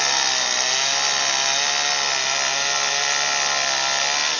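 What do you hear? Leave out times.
Gas chainsaw running at full throttle while carving wood, its engine pitch sagging slowly as the chain bites.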